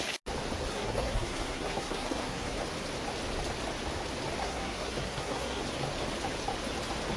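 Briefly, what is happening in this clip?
Steady rain falling on trees, leaves and the ground, an even hiss.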